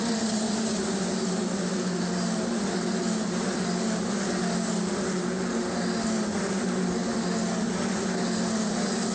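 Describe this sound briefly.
Race car engines running at the circuit.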